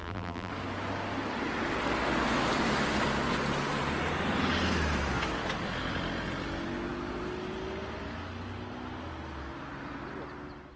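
BMW M3 prototype's twin-turbo straight-six engine as the car drives past, loudest as it passes close, then pulling away with its pitch rising under acceleration. The sound cuts out abruptly near the end.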